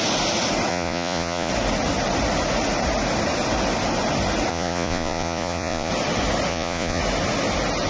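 Fast-flowing spring meltwater floodwater rushing over flooded ground in standing waves: a steady, even rushing noise.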